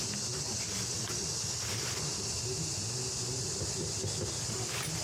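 Steady, high-pitched chorus of insects, like crickets, with a few faint, brief rustles.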